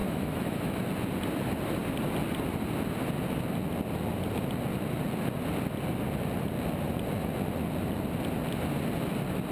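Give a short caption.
Steady rush of wind over the microphone of a hang glider's wing-mounted camera in flight.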